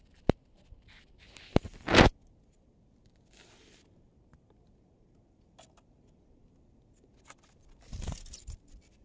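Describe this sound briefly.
A few sharp clicks and short scraping rustles at a wire bird cage.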